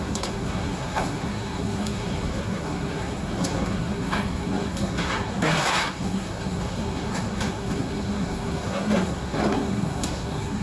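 Steady drone of a commercial kitchen's gas burners and exhaust, with scattered metal clinks and knocks as a wire noodle strainer is lowered and shaken in a stockpot of boiling water, blanching egg noodles; a louder rush and clatter comes about five seconds in.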